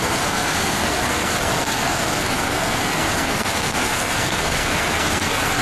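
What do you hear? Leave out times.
Steady rain falling, and the rushing splash of vehicles driving through flood water over the road.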